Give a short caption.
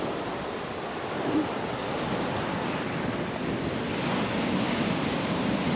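Ocean surf breaking and washing up a sandy beach: a steady rush of waves and foam.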